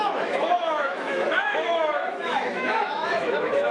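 Several men talking over one another, loud and overlapping, with no one voice clear.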